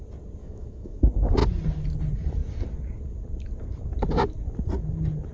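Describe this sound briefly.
Sheets of newspaper being folded and crinkled on a tabletop, in short scattered rustles.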